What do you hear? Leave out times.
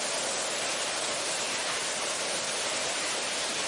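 Robinson R44 helicopter in flight, heard from a camera outside the cabin: a loud, steady rush of wind and rotor noise that holds even throughout.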